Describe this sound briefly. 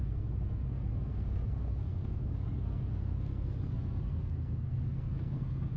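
Truck rolling along a slick, icy mountain road: a steady low rumble of engine and tyres, with wind buffeting a camera microphone mounted outside the vehicle. The sound shifts abruptly a couple of times.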